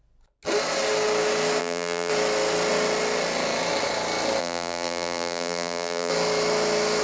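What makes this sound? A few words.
cordless drill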